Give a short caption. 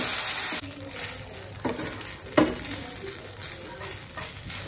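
Spaghetti sizzling in oil in a frying pan as it is stirred with a wooden spatula.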